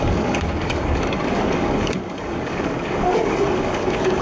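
Heavy rain pouring in a thunderstorm: a steady rushing noise with a low rumble underneath, and a sharp click about two seconds in.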